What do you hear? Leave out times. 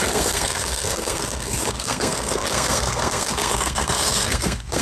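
Plastic clothing bag crinkling as it is opened and rummaged through.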